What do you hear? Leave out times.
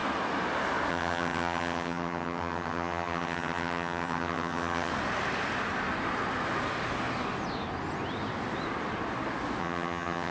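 Road traffic: cars and vans driving past one after another in a steady stream of engine and tyre noise.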